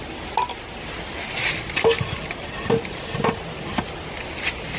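Four sharp knocks on the wooden poles of a log-pole table, spaced unevenly, the first about half a second in and the last about three and a half seconds in.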